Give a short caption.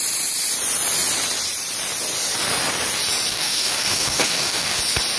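Cheap plasma cutter blowing compressed air through its torch: a loud, steady hiss that starts suddenly.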